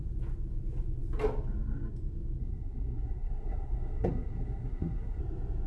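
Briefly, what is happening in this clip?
Scattered knocks and clunks of lab equipment being handled, about six of them.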